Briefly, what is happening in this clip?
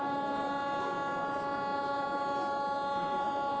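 Locomotive horn sounding one long blast at a steady pitch.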